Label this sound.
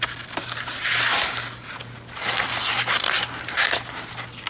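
paper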